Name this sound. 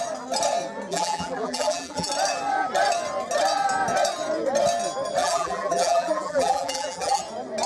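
metal clinking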